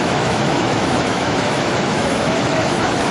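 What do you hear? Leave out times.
Steady splashing of an ornamental fountain's water jets falling into their basin, over the murmur of a crowd in a large hall.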